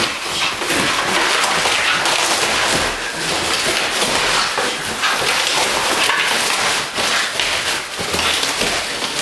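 A miniature bull terrier tearing and chewing at a cardboard box: a continuous run of scraping, ripping and knocking, made of many short scrapes and knocks.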